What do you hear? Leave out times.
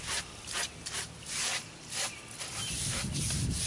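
Damp sponge rubbed in repeated strokes over fresh mortar on a concrete catch-basin rim.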